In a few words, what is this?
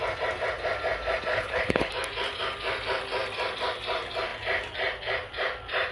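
toy train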